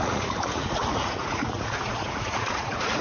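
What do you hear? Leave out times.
Wind rushing across the microphone over a steady low hum.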